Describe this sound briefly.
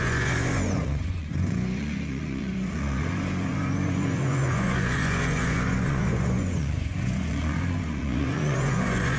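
650 cc quad bike engine revving hard, its pitch rising and falling over and over as the throttle is worked while it spins donuts in loose dirt.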